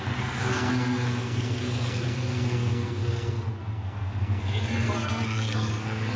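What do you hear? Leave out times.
A pack of short-track stock cars racing around an oval, their engines droning steadily together and swelling several times as cars pass close by.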